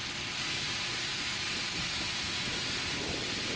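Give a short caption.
Compressed air hissing steadily into a 20.8R38 tractor inner tube as it inflates.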